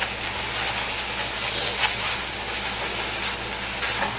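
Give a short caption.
Lean ground turkey sizzling as it browns in a nonstick frying pan: a steady hiss with faint scattered crackles.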